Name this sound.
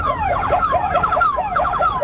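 siren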